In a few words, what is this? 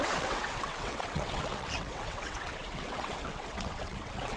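wind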